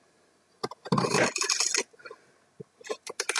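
A kitchen blade scraping along a raw carrot in repeated strokes. A cluster of strokes comes about half a second in, and quicker, shorter strokes follow near the end.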